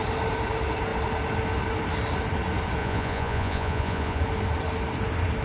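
G-scale model freight train of two-bay coal hoppers rolling past on garden-railway track: a steady rolling rumble with a few light clicks from the wheels.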